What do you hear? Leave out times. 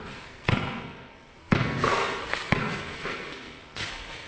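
Basketball bouncing on a concrete court.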